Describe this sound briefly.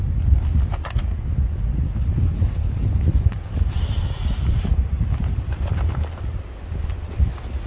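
Wind rumbling on the microphone, with scattered rustles and knocks from someone moving about and handling nylon hammock fabric and an inflatable sleeping pad.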